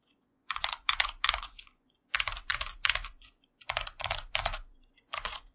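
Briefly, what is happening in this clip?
Typing on an AJAZZ AK33 75% mechanical keyboard with black linear switches.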